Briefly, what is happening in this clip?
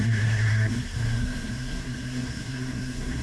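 Small boat's outboard motor running steadily.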